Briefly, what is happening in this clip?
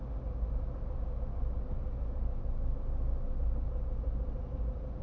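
Steady low rumble inside the cabin of a car waiting at standstill, with a faint steady hum.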